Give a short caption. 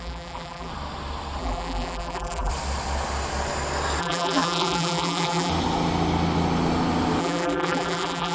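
Northern Rail Class 150 Sprinter diesel units passing. The first runs in toward the platform, its engine and wheels on the rails growing steadily louder.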